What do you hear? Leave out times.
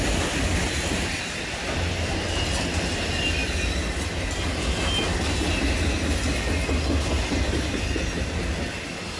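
Diesel freight train approaching and passing: the locomotives' low rumble grows louder.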